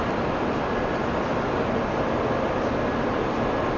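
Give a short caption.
Steady background noise of a large railway station, an even rush with no single event standing out.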